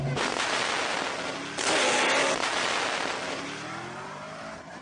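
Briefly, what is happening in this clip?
Mustang SVT Cobra's V8 running loud and steady on the drag-strip start line.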